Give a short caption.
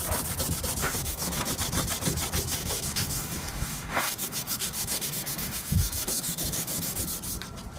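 Thin aluminium panel being scuffed by hand with an abrasive pad, in fast back-and-forth scratching strokes that run in spells with short pauses between. This is surface prep ahead of priming.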